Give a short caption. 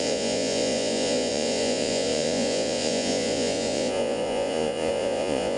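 Homemade turbojet engine built from a turbocharger, running steadily: a loud, continuous rushing roar.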